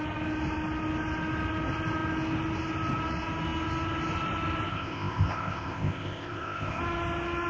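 Class 2EPB electric multiple unit running on the line, its motor whine steady and rising slowly in pitch as the train gathers speed, over a continuous rumble. A couple of short knocks come about two-thirds of the way through.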